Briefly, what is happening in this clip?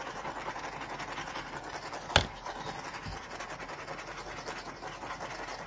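Handheld torch flame hissing steadily as it is passed over wet resin.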